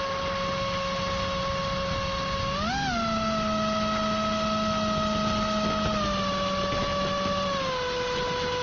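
Brushless motor spinning a 6-inch three-bladed ducted propeller: a steady high whine over a rushing noise, with a brief rise in pitch about two and a half seconds in as the throttle is blipped, then stepping down twice in the second half.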